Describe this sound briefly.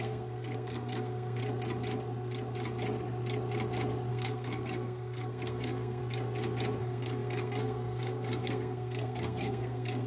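Small automated stone-handling machine running: its mechanism clicks rapidly and evenly over a steady low hum.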